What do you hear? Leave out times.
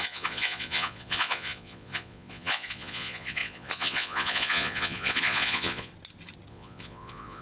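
A wrench clicking and clinking against metal as screws are driven through a steel sink bracket into nylon wall dowels, in close rapid bursts of clicks.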